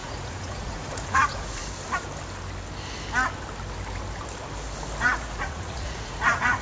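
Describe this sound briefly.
Geese calling on the water.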